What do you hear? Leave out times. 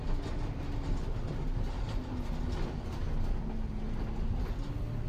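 A bus heard from inside its cabin while driving.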